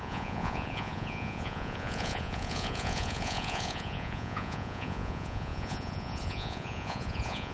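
Spinning fishing reel being handled and worked, giving scattered light clicks: the reel is jammed and won't reel in line. Birds chirp now and then over a steady outdoor hiss.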